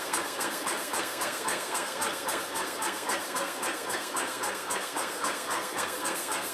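Power hammer striking a hot steel tong blank held in a tong jig, in a steady run of blows at about three a second.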